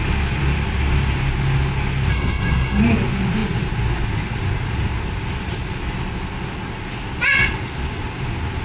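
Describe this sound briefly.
A motor vehicle passing by.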